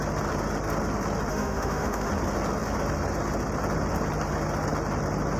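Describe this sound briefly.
Rain falling on the roof and windows of a Mitsubishi L300 van, heard from inside the cab as a steady rushing noise, with the van's engine running underneath.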